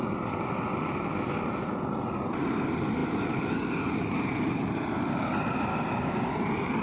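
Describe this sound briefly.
An engine running steadily, its pitch drifting slowly up and down, with the sound changing abruptly several times.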